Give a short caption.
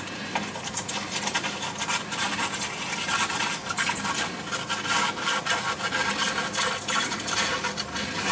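Soldering iron with a wide tip being worked along the pins of a PCI Express slot on a motherboard, giving faint, irregular scratching and crackling.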